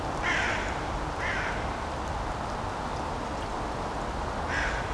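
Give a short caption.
A bird calling.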